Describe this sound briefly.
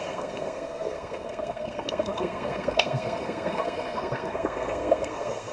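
Underwater sound on a scuba dive, heard through the camera's housing: a steady watery hiss with a few sharp clicks.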